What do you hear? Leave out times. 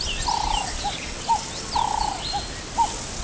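Savanna wildlife ambience.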